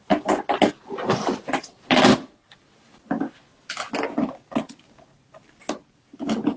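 Someone rummaging through oil paint tubes and painting supplies: a series of short knocks and clatters, with one loud clunk about two seconds in.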